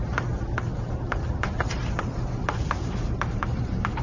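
Writing on a classroom board: a string of short, irregular taps and scratches over a steady low room hum.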